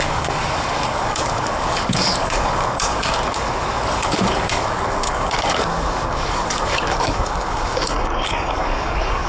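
Scattered clicks and knocks of outdoor cooking work: a knife cutting meat on a wooden board and split firewood being fed into a burning stove's firebox, over a steady background hiss.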